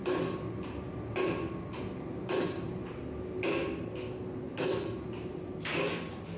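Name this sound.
solenoid valve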